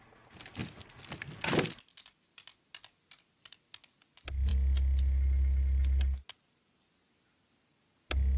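A raccoon scrabbling through a vent, then its claws ticking lightly on a hard floor. Twice, a loud, low, steady hum of about two seconds starts and stops abruptly.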